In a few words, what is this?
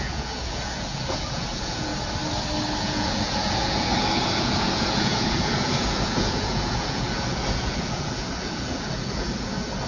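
passing train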